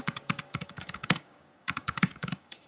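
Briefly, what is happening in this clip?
Typing on a computer keyboard: rapid key clicks in two runs with a short pause between them, as a line of text is typed.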